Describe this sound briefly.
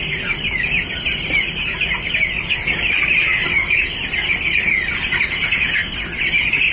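A flock of young broiler chickens peeping together in a continuous chorus of many overlapping high chirps.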